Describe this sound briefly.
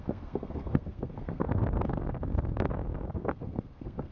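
Loud, steady wind noise and road rumble from inside a moving car.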